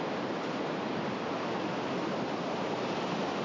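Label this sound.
ocean waves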